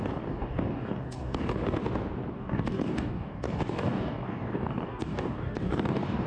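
Fireworks display: a rapid run of sharp bangs, more than a dozen irregularly spaced, over a continuous noisy wash.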